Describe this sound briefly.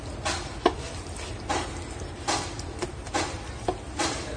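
A bare hand kneading chicken leg pieces in a thick, wet spice marinade in a bowl.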